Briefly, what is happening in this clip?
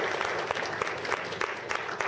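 Small audience applauding, with individual hand claps standing out.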